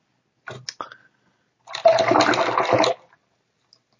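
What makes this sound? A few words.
brush rinsing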